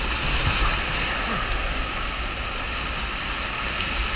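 Whitewater rapids rushing and churning around a canoe running through them: a steady, even hiss of fast water.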